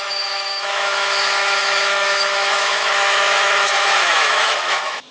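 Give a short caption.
Old cast-iron bandsaw running with a steady motor hum.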